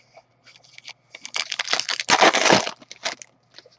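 A hockey-card pack wrapper being torn open and crinkled by hand: a run of crackling rustle that is loudest from about a second and a half to three seconds in, with a few small clicks and rustles around it.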